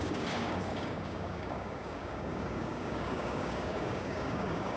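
Toronto streetcar running on its rails through a city street, with a steady rumble and one sharp clack under half a second in.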